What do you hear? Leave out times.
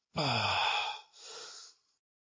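A man's breathing under lifting effort.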